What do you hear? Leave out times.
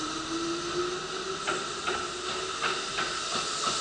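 Kintetsu Kashihara Line train running with a steady hiss of running noise.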